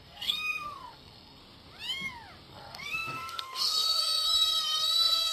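Cat meowing: a few short rise-and-fall meows, then one long drawn-out meow, the loudest, in the second half.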